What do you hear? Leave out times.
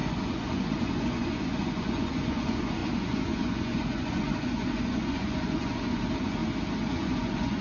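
Coal forge being fired, with air driven through the fire.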